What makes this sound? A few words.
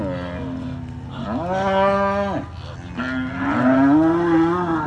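cow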